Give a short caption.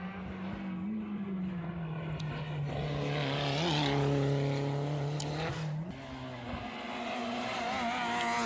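Rally cars racing past one after another at full throttle, their engines revving high. The engine note jumps in steps as they change gear, and a few sharp cracks cut through.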